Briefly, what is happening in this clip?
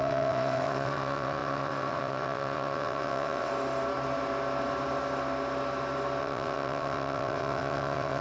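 Case 580C backhoe's engine running steadily under the hydraulics as the boom swings and lowers, heard from inside the cab.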